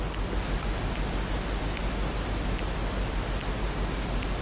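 Clicking of a mechanical replacement aortic heart valve, its metal parts shutting with each heartbeat: six sharp, regular clicks a little under a second apart, over a low steady rumble.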